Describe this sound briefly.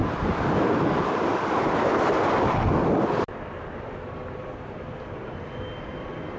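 Class 60 diesel locomotive's eight-cylinder Mirrlees engine running as it moves slowly hauling loaded stone wagons.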